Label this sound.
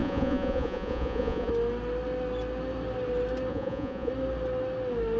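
vehicle engine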